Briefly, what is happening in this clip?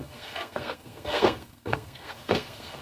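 Hands squeezing and rubbing a soft slow-rising foam squishy toy shaped like a kitty hamburger.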